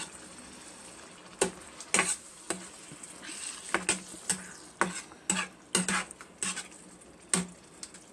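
A metal utensil stirring thick meat sauce in a pan, knocking and scraping against the pan bottom in irregular clicks, with a faint sizzle of the sauce cooking beneath.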